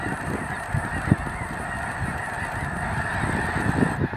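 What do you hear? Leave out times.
Dense, unbroken chorus of honking calls from a huge flock of snow geese overhead, with a low rumble of wind on the microphone underneath.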